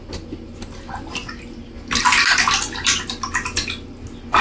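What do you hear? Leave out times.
Goslings paddling and dabbling in shallow bathtub water.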